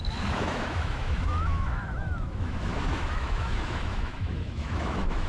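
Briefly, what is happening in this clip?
Small waves washing onto a pebble shore.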